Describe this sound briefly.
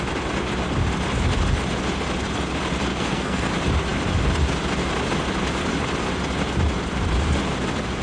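Heavy rain pouring onto a car's windshield and roof, heard from inside the cabin as a dense, steady hiss with a low rumble underneath.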